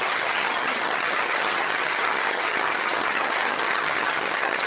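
Audience applauding: many hands clapping together, breaking out at once and holding steady.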